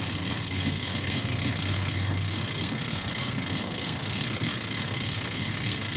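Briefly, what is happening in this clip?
Winch being cranked to hoist a camper roof panel by a line over a tree limb, its ratchet pawl clicking in a fast, steady run.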